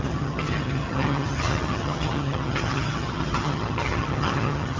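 Ice hockey play on the rink: a run of short scraping swishes from skates and sticks on the ice, about two a second, over a steady low rumble of the arena.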